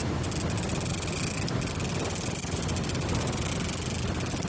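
Fishing reel being cranked to bring up a hooked lake trout: a fast, steady clicking whir from the reel's gears under a light hiss.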